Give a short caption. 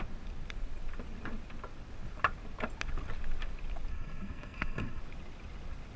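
Irregular sharp clicks and knocks of gloved hands and gear against a sailboat's fibreglass cockpit, hatch and fittings, over a steady low rumble.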